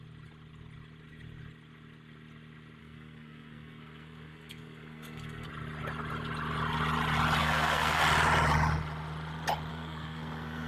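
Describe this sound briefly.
Farm tractor engine running steadily while the tractor works the field.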